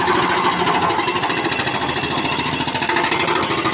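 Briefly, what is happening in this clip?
Soosan SB81 hydraulic breaker on a Doosan DX225LCA excavator hammering rock in rapid, continuous blows.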